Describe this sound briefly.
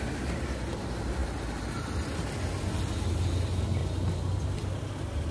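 Steady low rumble with an even hiss over it, from wind buffeting the microphone of a handheld camera carried along on a walk.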